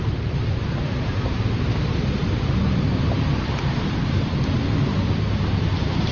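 Street traffic: a steady low rumble of car engines and tyres on the road alongside.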